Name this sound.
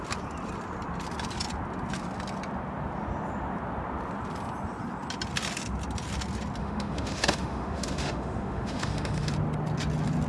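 outdoor ambience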